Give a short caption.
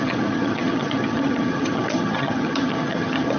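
Typing on a computer keyboard: irregular key clicks, with a steady low hum underneath.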